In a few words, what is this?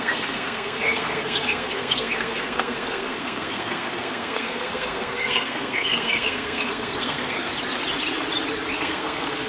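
rain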